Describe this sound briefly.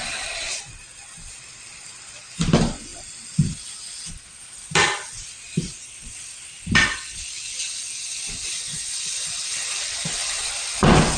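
Frozen ground beef beginning to sizzle in a nonstick frying pan as the pan heats.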